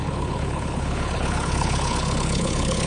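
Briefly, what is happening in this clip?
Backhoe loader's diesel engine running and revving, its pitch rising and falling.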